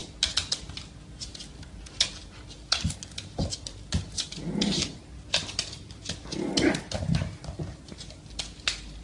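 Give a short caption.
Dogs' claws clicking and skittering on a hard laminate floor as two dogs wrestle in play.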